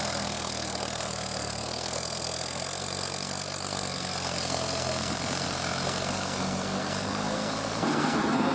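Tractor diesel engine running steadily; about seven and a half seconds in, the sound jumps abruptly to a louder, rougher engine noise.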